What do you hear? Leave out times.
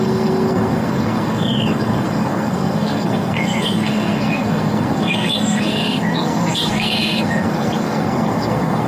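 Small birds giving a few short chirps and twitters over a steady outdoor hiss.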